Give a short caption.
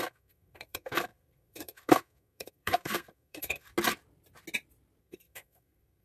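A metal spoon scooping ground nut filling and knocking against a glass jar and plastic bowls, making an irregular run of clinks and taps.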